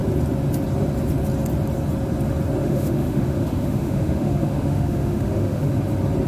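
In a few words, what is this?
machinery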